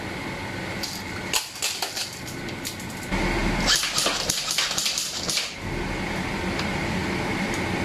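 APS UAR 501X Gen II airsoft rifle with an Edge III MOSFET gearbox firing: a few separate shots at first, then louder, quick strings of shots from about three seconds in.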